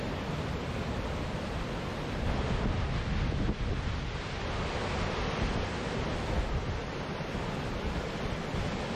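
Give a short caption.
Steady rushing of a large waterfall's falling water, with wind buffeting the microphone.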